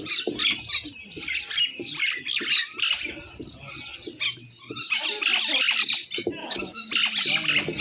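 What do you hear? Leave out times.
A feeding flock of common mynas and house sparrows calling, with sparrow chirps and myna calls overlapping in clusters that rise and fall.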